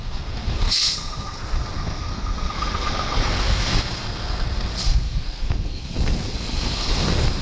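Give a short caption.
Heavy truck traffic heard from a moving bicycle, with wind rushing over the microphone.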